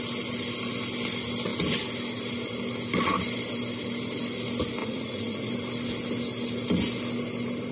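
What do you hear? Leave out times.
Beef cubes searing in hot fat in an enameled cast-iron Dutch oven: a steady sizzle with frequent small pops and crackles.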